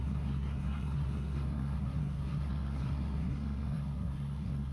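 Diamond DA40 Diamond Star light aircraft's piston engine and propeller running at a steady, even pitch as it rolls along the runway.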